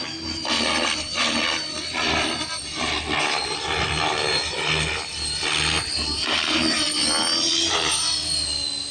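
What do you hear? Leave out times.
Align T-Rex 550L electric RC helicopter in flight: rotor blades and motor buzzing and whooshing, the pitch sliding up and down and the level surging and fading repeatedly as the helicopter manoeuvres.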